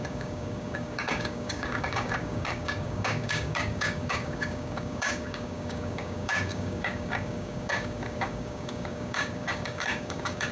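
Metal scribe scratching and clicking against a small Tecumseh engine's case as the outlines of its bolts are marked: irregular sharp clicks and short scrapes, the loudest about five and six and a half seconds in.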